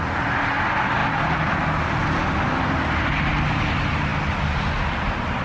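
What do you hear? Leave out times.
Wind gusting through a birch tree's leaves.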